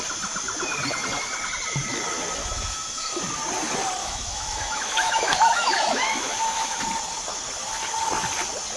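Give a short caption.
Designed alien-jungle ambience: water splashing and trickling, layered with chirping and whistling animal calls and a steady high-pitched whine.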